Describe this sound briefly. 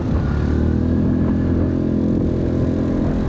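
ATV engines running hard off-road, revving up and dropping back again and again as the quads ride.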